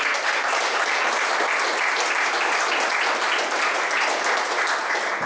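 Audience applauding: a dense patter of many hands clapping that eases off near the end.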